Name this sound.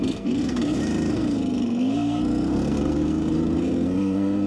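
dirtbike engine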